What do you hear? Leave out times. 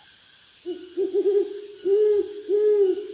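Owl hooting.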